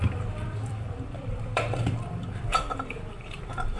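A person eating by hand and chewing, with a few sharp wet mouth clicks about a second apart over a low steady hum.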